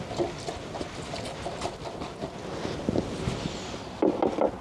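Aquarium net working through duckweed in a rainwater-filled trug: faint light rustling and pattering, then three quick, sharp knocks near the end.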